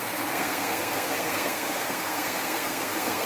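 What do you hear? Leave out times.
Heavy rain and strong wind: a steady, even rushing hiss of a downpour.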